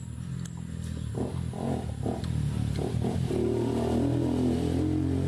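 A motor engine running steadily, getting louder and fuller about halfway through.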